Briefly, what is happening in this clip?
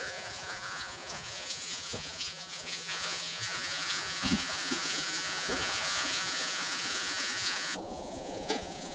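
Steady rushing water noise.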